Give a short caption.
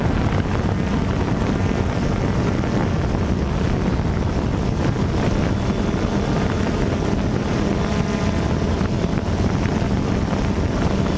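DJI Phantom 2 quadcopter's four motors and propellers running in flight, heard up close from the camera it carries: a loud, steady buzz of several overlapping tones that waver slightly in pitch as the motors adjust speed.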